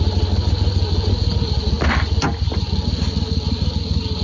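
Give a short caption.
Go Devil surface-drive mud motor running steadily.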